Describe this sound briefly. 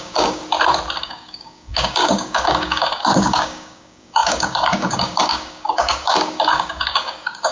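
Typing on a computer keyboard: rapid key clicks in about four runs, with brief pauses between them.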